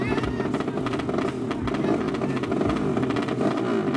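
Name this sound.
motorcycle engine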